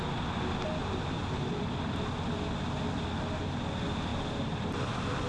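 2018 Harley-Davidson Road King Special's V-twin engine running steadily with the bike under way, a loud, even rush of road and wind noise over it.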